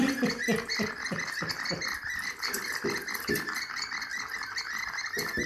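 Novelty chirping-bird pour spout on a wine bottle, giving a steady high warbling chirp as wine runs through it. Under it is a quick glugging gurgle of several strokes a second.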